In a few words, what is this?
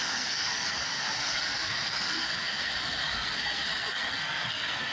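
whitewater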